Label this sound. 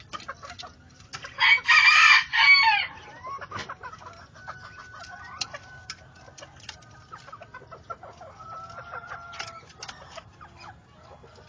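chicken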